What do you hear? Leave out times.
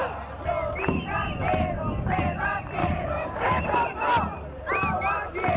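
A crowd of protesters shouting, many raised voices overlapping, with sharp clicks scattered through.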